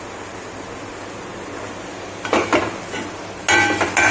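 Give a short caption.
A steel spoon stirring and knocking against the rim of a metal kadai.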